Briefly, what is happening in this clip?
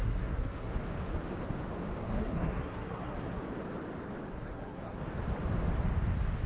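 Wind buffeting the microphone.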